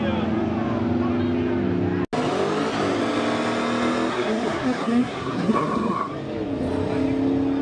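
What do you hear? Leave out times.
Drag cars at the strip.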